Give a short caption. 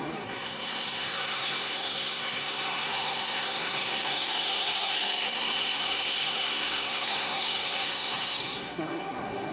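Table saw driven by a 2 hp induction motor ripping cedar.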